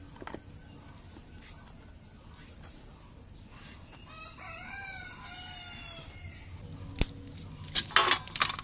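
A rooster crowing once in the middle, one long call. Near the end a sharp click, then a brief clatter of steel dishes as fish are tipped into a steel plate.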